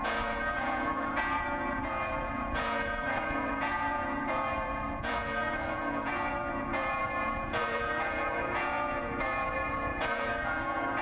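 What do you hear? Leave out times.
Swinging church bells rung in the Friulian style, heard close up in the belfry.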